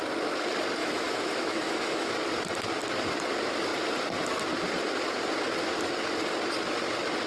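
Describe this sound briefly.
A steady, even hiss of background noise, with a few short clicks.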